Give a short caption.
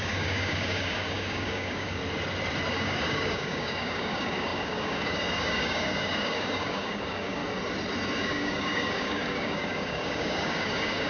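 Amtrak diesel-hauled passenger train passing close by at speed.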